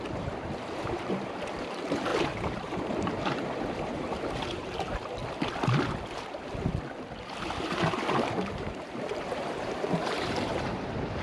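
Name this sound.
waves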